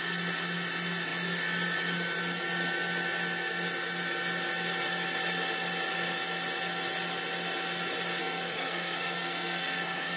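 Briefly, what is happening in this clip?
The spindle of a Mazak Nexus HCN-6000-II horizontal machining center running at a steady speed, a steady whine of several tones.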